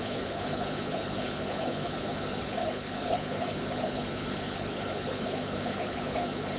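Steady hum of running aquarium equipment with a faint watery hiss, holding level throughout.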